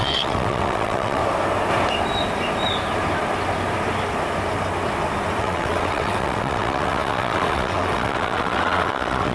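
Electric suburban train on the line, a steady rumble with a low hum.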